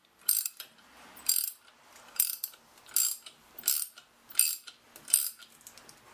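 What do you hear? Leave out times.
Socket ratchet wrench clicking as it is swung back and forth to tighten a pump's impeller cap. A few scattered clicks come first.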